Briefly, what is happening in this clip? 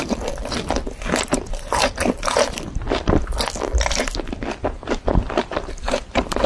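A few faint short sounds.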